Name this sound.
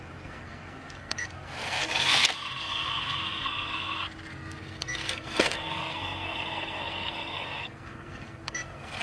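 RC motorcycle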